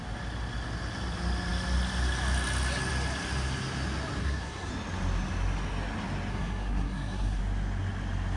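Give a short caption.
A passenger train moving slowly out of a station with a steady low rumble.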